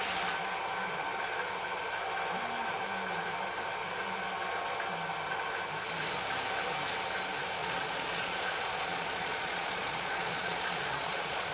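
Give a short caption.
Bench drill press running steadily, its motor giving a constant whine over a hiss, with a wheel spinning in the chuck for polishing a brass motif.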